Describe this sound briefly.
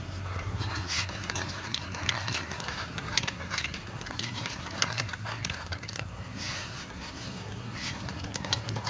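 Several cats eating dry kibble from plastic bowls: a run of small crunches and clicks.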